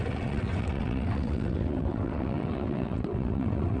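Tugboat's diesel engines running steadily, a low, even hum heard on deck, with a single sharp knock a little over three seconds in.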